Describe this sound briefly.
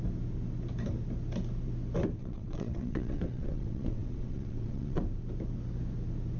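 Clicks and knocks of an RV roof crank vent's parts being handled and fitted by hand, over a steady low hum.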